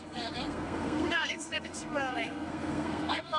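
Steady low drone of an airliner cabin, with people's voices briefly talking over it twice.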